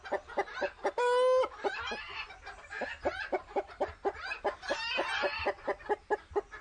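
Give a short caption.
Chickens clucking rapidly and continuously.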